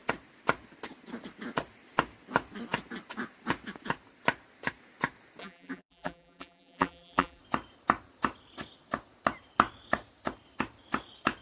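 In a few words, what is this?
chopping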